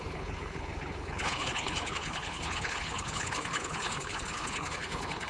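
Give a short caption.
Fiat 480 tractor's diesel engine running steadily, driving a front-mounted reaper through standing wheat.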